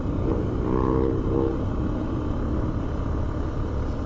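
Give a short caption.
Motorcycle engine running under steady throttle on a mountain climb, over a heavy low wind rumble on the rider's microphone.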